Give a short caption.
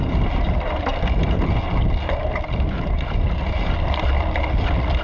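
Mountain bike ridden over a dirt singletrack, heard from a camera on the seat post: a steady low rumble of wind on the microphone and tyres on the trail, with frequent clicks and rattles from the bike.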